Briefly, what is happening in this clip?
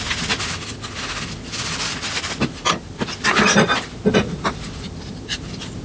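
Scattered clinks, knocks and short scrapes of metal parts being handled at a workbench vise, with quiet gaps between them.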